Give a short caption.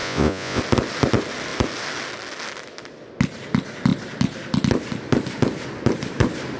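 Multi-shot fireworks cake firing.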